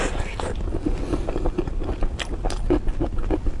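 A close-up bite into a chocolate hazelnut mille-crêpe cake, a soft squish at first. Then chewing with the mouth closed, with frequent small crunchy clicks from the whole hazelnuts in the layers.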